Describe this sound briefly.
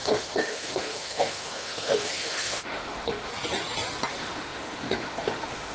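Food sizzling in hot oil in a metal wok, with occasional clicks from stirring.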